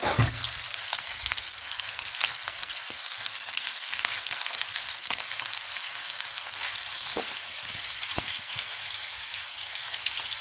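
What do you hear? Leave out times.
Chicken pieces sizzling and crackling steadily in hot oil in a frying pan, with more raw pieces going into the oil.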